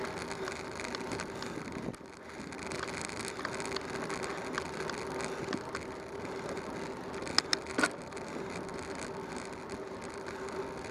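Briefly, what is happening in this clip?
Bicycle riding along a paved road.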